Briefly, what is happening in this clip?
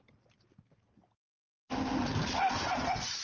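A dog's voice and splashing as it swims in the water beside a dock.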